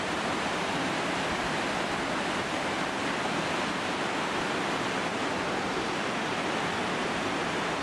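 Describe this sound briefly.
River water rushing steadily over stones in shallow rapids.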